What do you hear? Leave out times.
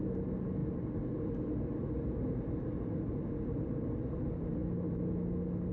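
Porsche 996 flat-six engine and road noise heard from inside the cabin at a steady highway cruise: a continuous low drone with a hum that comes and goes.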